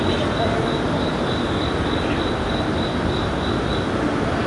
대한민국 서울특별시 방배5주택재건축구역 - Bangbae 5th Deconstruction Zone
Bangbae 5th Deconstruction Zone, Magpie
방배5주택재건축구역, 낮